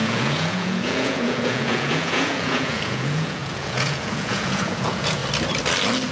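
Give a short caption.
Rock bouncer buggy's engine revving hard in repeated bursts, its pitch rising and falling as the throttle is worked on a steep climb.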